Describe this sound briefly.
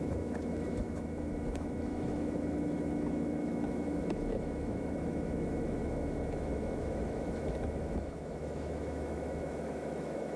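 Steady low rumble and hum of a bass boat's motor running, with a faint steady whine over it.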